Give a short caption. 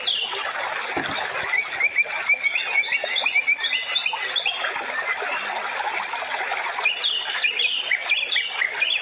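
Many small birds chirping and chattering continuously, a dense overlapping flock of short squeaky calls.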